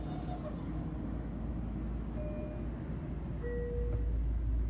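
Steady low rumble of a Long Island Rail Road electric train car standing at the platform, with two falling chime tones a little over a second apart about halfway through, typical of the train's door chime.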